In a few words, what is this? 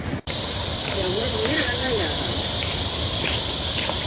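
cicada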